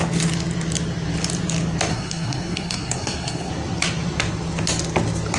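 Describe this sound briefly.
Knife scoring light cutting lines into a tray of jaggery peanut-and-chickpea brittle (gur gachak) that has cooled but is not yet hard: irregular crisp clicks and scrapes as the blade works through the nuts and taps the sheet beneath. A low steady hum runs underneath.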